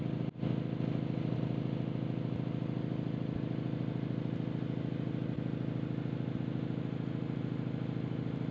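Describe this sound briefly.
Tanabe HC-277A reciprocating main air compressor running steadily on a test run after reconditioning.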